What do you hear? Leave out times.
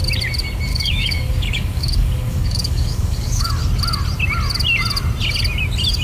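Crickets chirping in a steady, evenly pulsed rhythm, with many short, quick bird chirps over them and a low steady rumble underneath.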